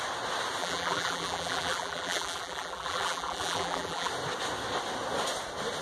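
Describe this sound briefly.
Steady rushing hiss with many small crackles and pops throughout, from vegetation burning and smouldering where lava has run into the forest.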